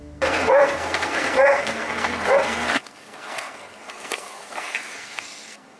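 Three loud, short barks about a second apart. Then rustling with small clicks as the wrapping is pulled off a mirror.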